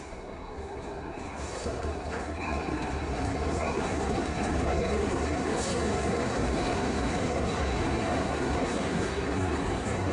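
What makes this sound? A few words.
freight train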